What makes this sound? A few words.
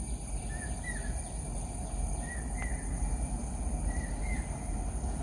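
bird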